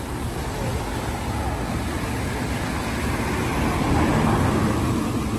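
Street traffic rumble, with a motor vehicle passing more loudly about three and a half to four and a half seconds in.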